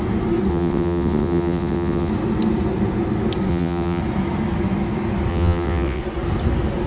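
Steady mechanical drone with a constant low hum.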